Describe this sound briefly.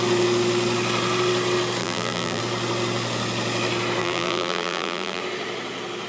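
PowrFlite Multiwash counter-rotating brush carpet scrubber running, its electric motor giving a steady hum while the brushes scrub the carpet during low-moisture encapsulation cleaning.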